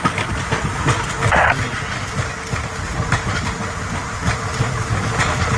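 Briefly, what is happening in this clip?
Rail bike's steel wheels rolling along old, worn track, with irregular clicks and knocks as they cross rail joints.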